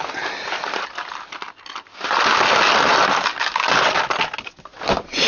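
Small cardboard LEGO minifigure blind boxes spilling out of a bag onto a tabletop: a clattering, rustling tumble of boxes for a couple of seconds in the middle, with softer rustling before it.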